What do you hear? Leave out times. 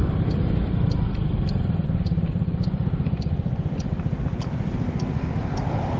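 A 2007 Honda Ruckus scooter's 49cc four-stroke engine running under way with a steady low rumble. Its pitch rises and falls a few times as the throttle and speed change.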